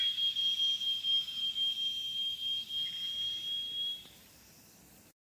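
Whistling arrow with a brass whistle tip, flying upward after leaving a compound bow: one steady high whistle that fades as the arrow climbs away and dies out about three and a half seconds in.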